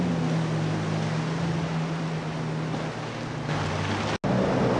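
Jet ski engines running at speed across the water, with a steady engine drone and the hiss of spray; the sound cuts off abruptly about four seconds in and switches to a second jet ski passing.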